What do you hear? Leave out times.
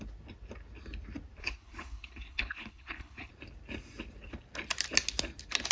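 A person chewing inari sushi close to the microphone: quiet, irregular wet mouth clicks and smacks.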